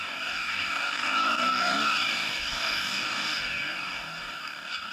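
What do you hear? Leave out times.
Kawasaki KX250F's single-cylinder four-stroke engine revving up and backing off as the dirt bike is ridden around a motocross track, with four strong surges in revs and smaller ones between.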